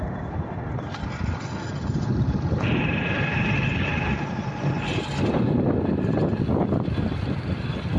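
Wind buffeting the microphone over the running engine and tyre noise of a vehicle travelling along a dirt road, with a brief high steady tone midway.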